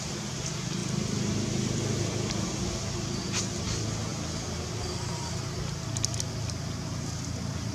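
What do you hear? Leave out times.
A motor running steadily with a low hum, with a few sharp clicks.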